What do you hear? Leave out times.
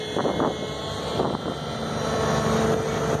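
Link-Belt 210LX hydraulic excavator running, its diesel engine and hydraulics working steadily as the machine moves.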